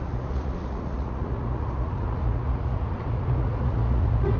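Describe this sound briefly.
Steady city traffic noise.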